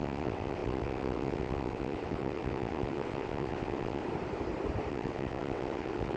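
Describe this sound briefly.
Ocean surf breaking on a sandy beach: a steady, even rush of waves with no single wave standing out.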